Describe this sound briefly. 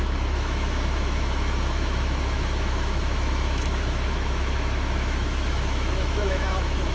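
Steady low rumble inside a stationary car's cabin.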